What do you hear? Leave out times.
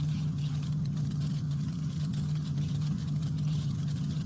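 Police patrol car driving flat out at over 100 mph: a steady drone of engine, road and wind noise.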